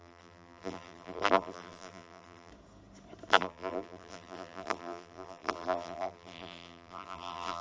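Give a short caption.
Hands handling an electric fan's power cord and wiring close to the microphone: irregular clicks and scrapes in scattered clusters.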